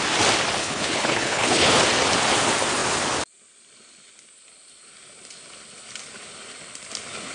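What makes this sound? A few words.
palm fronds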